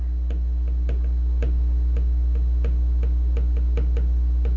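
Stylus tip tapping and clicking on a tablet's glass screen during handwriting: short, sharp, irregular clicks, a few a second, over a steady low hum.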